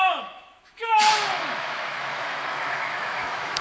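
A shouted call, then about a second in the two CO2 fire extinguishers powering a home-made chair vehicle are let off: a sudden, loud gas hiss that keeps going steadily.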